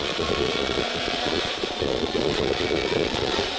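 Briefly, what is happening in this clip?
Fiat Punto S1600 rally car's four-cylinder engine heard from inside the cabin, pulling hard in fourth gear at high revs.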